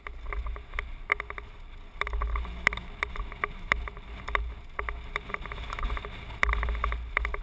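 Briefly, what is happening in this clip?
Mountain bike riding down a rocky dirt trail, heard from a helmet camera: a fluctuating low rumble of wind on the microphone, with constant irregular clattering and rattling of the bike over loose stones.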